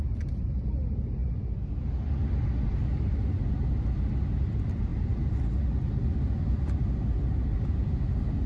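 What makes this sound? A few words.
train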